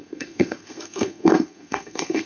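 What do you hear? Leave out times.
Sticky glitter slime being pressed and kneaded by hand on a plastic tray: irregular wet pops and clicks as it sticks to and pulls off the fingers.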